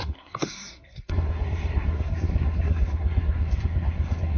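Narrowboat's old diesel engine idling with a steady, rapid low chug, cutting in abruptly about a second in. A few short knocks come before it.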